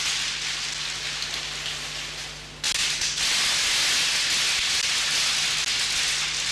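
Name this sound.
hiss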